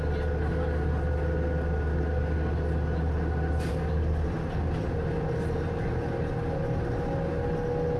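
Inside a New Flyer C40LF natural-gas transit bus under way: the engine and drivetrain running steadily, with a steady whine from the rear axle. The deep low drone drops away about four and a half seconds in, and there is a single brief click about three and a half seconds in.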